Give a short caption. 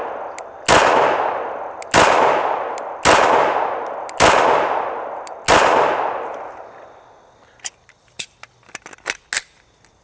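A Walther Creed 9mm pistol being fired one-handed.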